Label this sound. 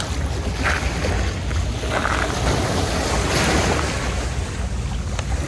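lake waves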